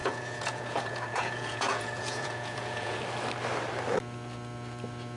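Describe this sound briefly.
Metal clinks and knocks as a clutch pressure plate is shifted and handled against a dual mass flywheel, over a steady hum.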